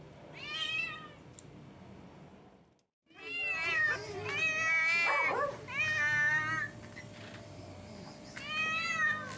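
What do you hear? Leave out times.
An orange tabby cat meowing over and over: about seven loud, high-pitched meows with short pauses between them, some rising and falling in pitch.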